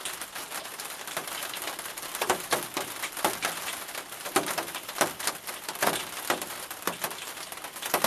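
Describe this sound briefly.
Rain falling on a greenhouse roof: a steady hiss with many irregular sharper drop taps.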